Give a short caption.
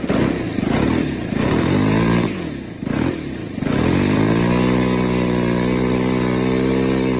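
Nitro model airplane engine running with its propeller turning, its note sinking slowly.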